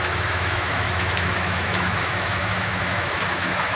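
Steady rain falling: an even hiss with a few faint scattered drop ticks.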